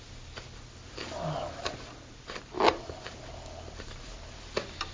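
Soft rustling and scattered small clicks of hands kneading and gripping the back of a man's neck and scalp. There is one sharper click about three seconds in and a brief low murmur from the man about a second in.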